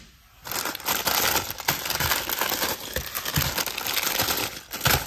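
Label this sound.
plastic bag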